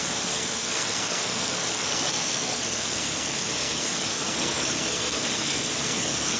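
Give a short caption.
Borewell drilling rig running steadily under load, with a loud rushing hiss over the engine.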